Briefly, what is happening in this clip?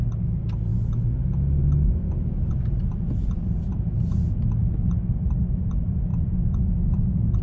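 Inside the cabin of a 2019 Bentley Continental GT cruising: a steady low engine and tyre rumble whose pitch shifts a little with speed.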